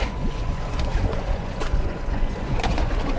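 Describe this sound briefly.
Wind rumble on the microphone over water lapping at the hull, broken by about half a dozen sharp, irregular knocks and clicks as a crab trap is baited and its lid shut.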